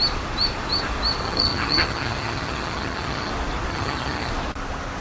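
Ducklings peeping: a steady run of short, high peeps, about three a second, stopping a little over one and a half seconds in, over a low background rumble.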